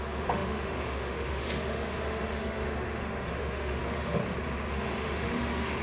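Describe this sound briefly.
Heavy earthmoving machinery working: a steady low engine rumble with repeated irregular metal clanks and knocks over it.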